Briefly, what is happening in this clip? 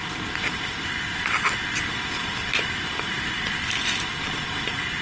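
White 3D-printed plastic engine parts being handled and pushed together: scattered small clicks and taps over a faint room tone.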